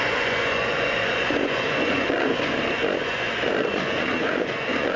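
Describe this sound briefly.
Electric hand mixer running steadily with a high whine, its beaters churning pancake batter in a plastic bowl.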